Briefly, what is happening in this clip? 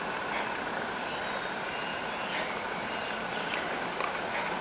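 A flock of cedar waxwings giving their thin, very high-pitched calls, many short calls in close succession.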